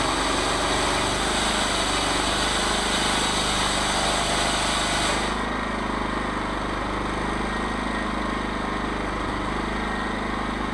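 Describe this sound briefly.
Chainsaw mill's engine running steadily.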